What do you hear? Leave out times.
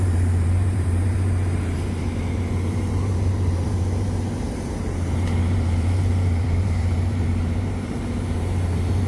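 NJ Transit GP40PH-2 diesel locomotives standing and running at idle: their EMD V16 diesel engines make a steady, loud low drone.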